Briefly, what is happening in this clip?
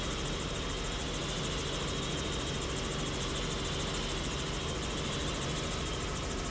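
Helicopter in flight: loud, steady engine and rotor noise, with a faint high whine above the drone.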